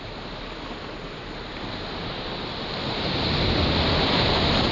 梅石村, Nangan Township - Sound of the waves
In front of the small temple, Sound of the waves